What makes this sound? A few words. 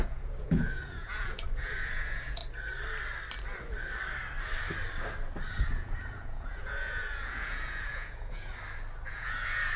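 crow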